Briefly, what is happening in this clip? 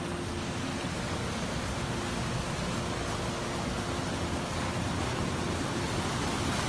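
Muddy floodwater rushing across a dirt road and spilling over an eroded bank.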